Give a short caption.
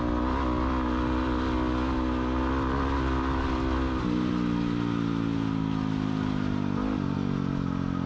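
A motor vehicle engine running and revving, its pitch rising and falling repeatedly.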